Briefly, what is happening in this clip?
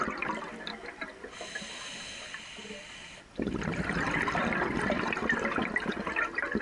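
Bubbling, gurgling water.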